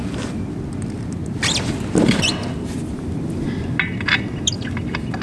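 Steel lug nuts being spun by hand onto the studs of an implement wheel hub: small scattered metallic clicks and clinks, with a heavier knock about one and a half seconds in.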